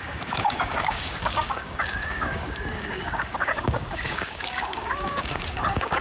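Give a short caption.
A flock of hens clucking and calling, many short calls overlapping one another, with scattered small clicks among them.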